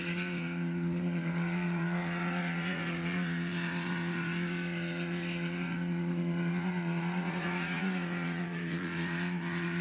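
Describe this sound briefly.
Off-road buggy's engine running hard at high revs, the pitch wavering up and down as it slides in circles.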